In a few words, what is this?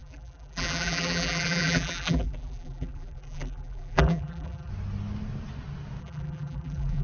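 drill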